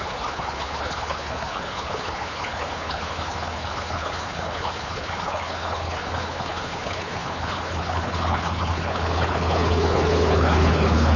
The river, cars passing by, a train.
Tech Note : Sony PCM-M10 internal microphones.
France métropolitaine, France, 22 July, ~17:00